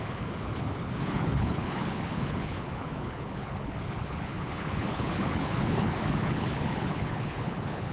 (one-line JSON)
{"title": "紅毛港遊憩區, Xinfeng Township - in the beach", "date": "2017-08-26 13:09:00", "description": "in the beach, Seawater high tide time, sound of the waves\nZoom H2n MS+XY", "latitude": "24.92", "longitude": "120.97", "altitude": "6", "timezone": "Asia/Taipei"}